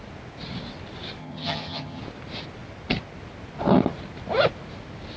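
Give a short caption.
Rustling and handling of nylon gear pouches and a stuff sack on a fabric groundsheet.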